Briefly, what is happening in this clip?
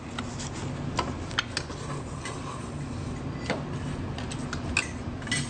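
Metal chopsticks clinking and scraping against a large stainless steel bowl as noodles are stirred and lifted. The sharp clicks come irregularly over a steady low hum.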